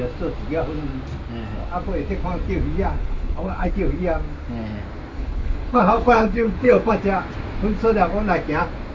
Hualien-Taitung Coastal Highway, Fengbin Township - Tourists
Tourists, Hot weather, Traffic Sound, Sound of the waves